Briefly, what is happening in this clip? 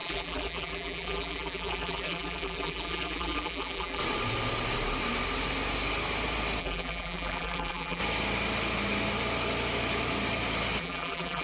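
Foton dump truck's diesel engine running steadily while its hydraulic hoist raises and lowers the dump box.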